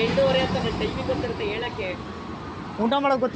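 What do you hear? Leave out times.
People talking in Kannada.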